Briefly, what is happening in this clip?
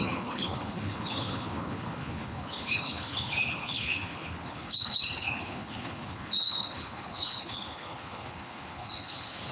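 Small songbirds singing in short, repeated chirping phrases.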